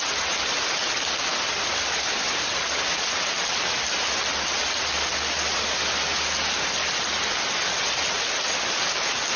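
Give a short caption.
Steady rainfall: a dense, even hiss of countless drops that keeps on without a break or change.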